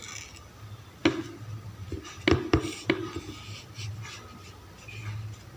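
Fingers pressing small glass stones onto a glued board, with light rubbing and a few sharp clicks: one about a second in, then three close together around the middle.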